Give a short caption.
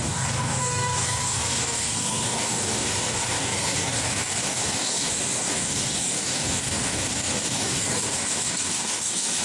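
Union Pacific freight train with diesel locomotives approaching and passing.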